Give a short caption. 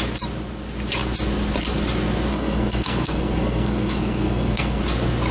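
Scissors snipping sparkly decorative tape off a light switch cover plate.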